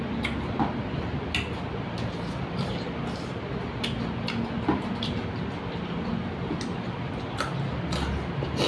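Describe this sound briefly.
A person eating: irregular sharp clicks and crunches of chewing and of food being handled on a plate, over a steady background noise.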